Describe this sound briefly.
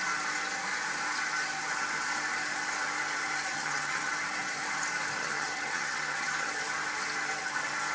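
Aquarium water circulation: steady, faint bubbling and trickling of water from the tank's filter, with a light steady hum underneath.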